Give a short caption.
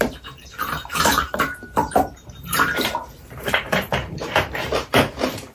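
Metal spoons and chopsticks clinking and scraping against plates, a ceramic bowl and plastic food containers during a meal, with wet eating sounds between them. A series of short, separate clinks.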